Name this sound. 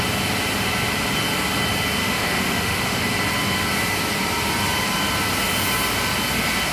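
pump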